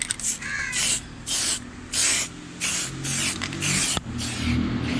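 Aerosol spray paint can spraying in a run of short hissing bursts, about two a second.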